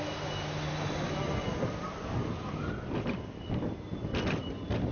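Roller coaster train rolling along its steel track, the wheels rumbling with several sharp clacks near the end. A steady low hum stops about one and a half seconds in.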